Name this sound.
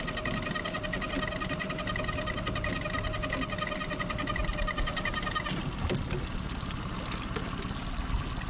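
motor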